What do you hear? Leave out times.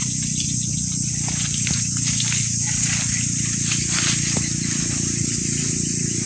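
Steady high-pitched insect chirring, with a low steady hum underneath and scattered leaf rustling as the branches are pushed through.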